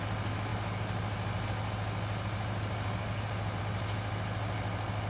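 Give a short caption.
Mobile tracked sand screening plant running: its engine and vibrating screen make a loud, steady mechanical drone with a low hum.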